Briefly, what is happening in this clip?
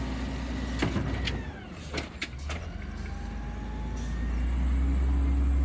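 Automated side-loader garbage truck emptying a curbside cart: the diesel engine revs as the hydraulic arm works, with several bursts of knocks and clatter from the cart and trash being dumped.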